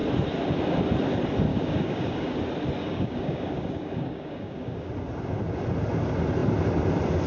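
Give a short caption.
Passenger train running along the track.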